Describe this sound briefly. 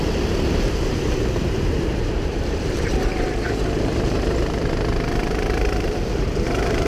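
Go-kart engine heard from the driver's seat while lapping, running steadily under a heavy low rumble.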